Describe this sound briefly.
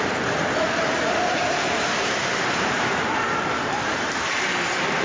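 Ice hockey game in play in an indoor rink: scattered shouts and calls over a steady wash of skates, sticks and puck on the ice, with occasional knocks and thuds.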